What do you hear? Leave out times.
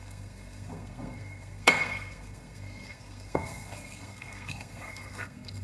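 Wooden spatula stirring and scraping in a nonstick wok as soaked chana dal is added to a sizzling tomato masala.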